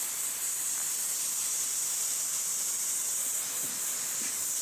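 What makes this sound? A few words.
hose nozzle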